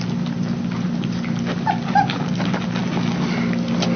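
German shepherd puppies eating their first food, with faint scattered clicks of chewing and lapping and two short high whimpers about one and a half seconds in.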